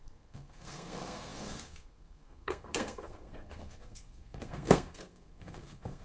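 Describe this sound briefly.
Unpacking a cardboard shipping box: plastic strapping bands pulled off and slapping against the box, with many scattered sharp clicks, rustles and scrapes of cardboard being handled.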